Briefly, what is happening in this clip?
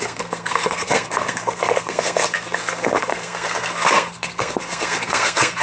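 Packaging of a Topps baseball card hanger box crinkling and tearing as it is opened by hand: irregular crackles.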